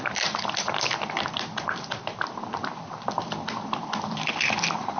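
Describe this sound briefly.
Thick tomato sauce simmering in a pan.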